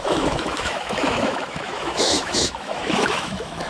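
Rustling footfalls and clothing movement of someone walking through grass on a bank. About two seconds in there are two short, loud hisses close to the microphone.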